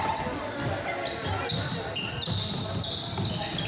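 A basketball bouncing on a hardwood gym floor during play, with short high sneaker squeaks and shouting voices of players and spectators, all echoing in the large hall.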